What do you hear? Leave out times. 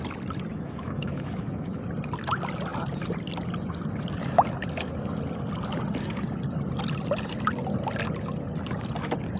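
Seawater sloshing and swishing around the legs of someone wading slowly through waist-deep shallows.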